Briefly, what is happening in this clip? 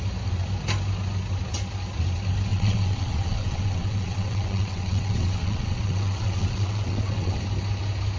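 Heavy diesel engine of earthmoving machinery running at a steady pitch.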